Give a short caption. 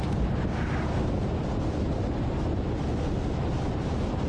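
Wind blasting the microphone over a steady low vehicle rumble, as on a moving motorcycle or in a helicopter in flight.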